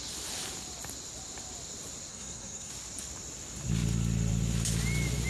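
Wild Sri Lankan elephant giving a deep, steady rumble that starts about three and a half seconds in and lasts around two seconds.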